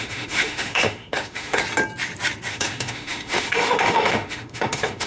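Wooden spoon stirring a panko breadcrumb mixture in a stainless steel mixing bowl: irregular knocks and scrapes against the side of the bowl, busiest about four seconds in.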